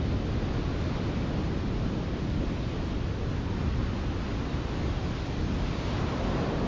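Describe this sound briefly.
Rough sea surf breaking on a sandy shore, a steady wash with waves swelling up a few times, mixed with wind rumbling on the microphone.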